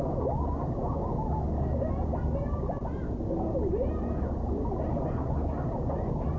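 Soundtrack processed with an underwater effect: a deep steady rumble under muffled, warbling tones that glide up and down many times, the original sounds smeared past recognition as if heard through water.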